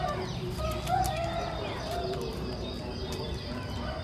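Several birds calling at once outdoors: lower calls mixed with short, higher chirps, the loudest about a second in.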